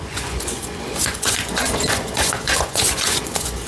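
Tarot cards being handled: a run of irregular card slaps and rustles starting about a second in.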